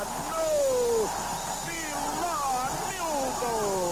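Football stadium crowd with voices shouting in long falling calls over a steady roar of crowd noise. A faint steady high whine runs underneath.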